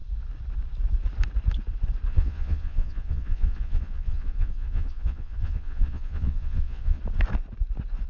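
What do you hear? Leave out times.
Low rumbling, rubbing and jostling from an action camera strapped to a dog as it runs and plays.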